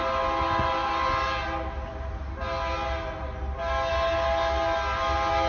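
Lead BNSF freight locomotive's air horn blowing a chord. It sounds long at first, weakens about one and a half seconds in, and comes back full about three and a half seconds in, over a low rumble of the approaching train.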